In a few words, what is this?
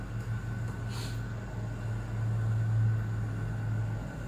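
hum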